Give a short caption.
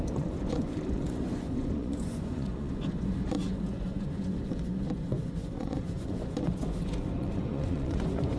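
Car driving on packed snow, heard from inside the cabin: a steady engine and tyre rumble with scattered knocks and crackles.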